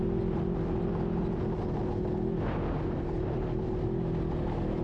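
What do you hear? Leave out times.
UTV engine running steadily as the side-by-side drives along a sandy trail, its pitch holding fairly level with small shifts.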